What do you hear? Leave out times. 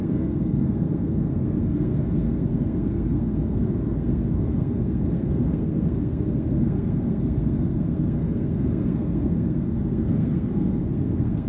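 Steady low rumble of a Boeing 737-800 airliner heard from inside the cabin, its CFM56-7B jet engines running. The sound is even, with no rise or fall.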